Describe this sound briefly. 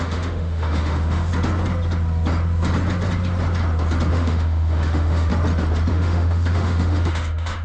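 A large engine running steadily with a deep drone and a few fixed tones.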